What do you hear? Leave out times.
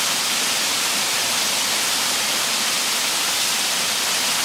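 Small waterfall falling in thin streams from a rock ledge onto rocks and a shallow pool: a steady hiss of splashing water, mostly high-pitched with little rumble.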